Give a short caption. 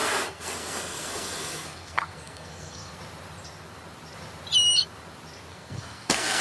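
West Indian manatee calling underwater.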